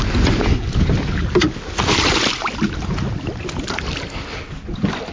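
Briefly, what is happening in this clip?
A boat motor running steadily.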